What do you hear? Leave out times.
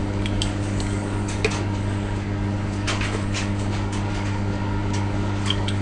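Steady electric machine hum in a workshop, even and unchanging, with scattered light metallic clicks and clinks from metal parts being handled.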